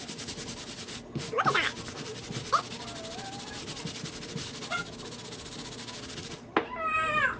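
Stiff-bristled hand brush scrubbing the mesh and white sole of a sneaker with shoe-cleaning solution, in rapid, even strokes that stop about six and a half seconds in. A brief high, wavering call is heard just after.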